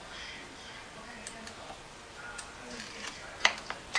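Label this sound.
clicks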